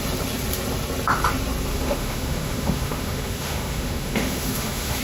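A few light clicks and knocks of a ladle and kitchen containers being handled at a stovetop pot, the sharpest a little over half a second in, over a low steady hum.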